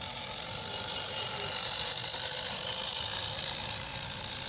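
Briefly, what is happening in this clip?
A 1:18-scale RC truck driving over gravel, its motor and drivetrain running steadily.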